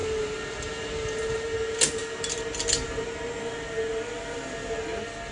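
Zip-line trolley pulleys running along the steel cable: a steady whine that rises slightly in pitch, with a few sharp clicks about one and a half and two and a half seconds in.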